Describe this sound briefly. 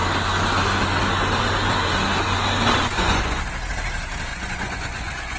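Heavy engines of a loaded log truck and the crawler loader pushing it up a muddy slope, running steadily under load.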